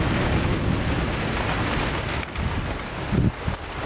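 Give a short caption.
Thunderstorm: a steady hiss of rain and wind on the microphone.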